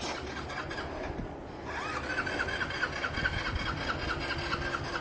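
Wind rushing over the camera microphone with tyre and road noise as a road bike climbs a steep grade. From about halfway, a quick run of short high chirps repeats several times a second.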